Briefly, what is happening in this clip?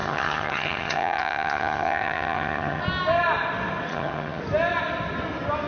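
Indoor youth basketball game: a basketball bouncing on the gym floor amid spectators' shouting voices echoing in the hall.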